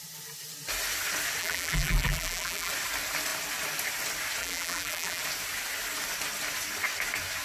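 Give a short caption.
Diced onion, peppers and tomatoes sizzling in a frying pan as they are stirred and scraped with a spoon, with occasional knocks against the pan.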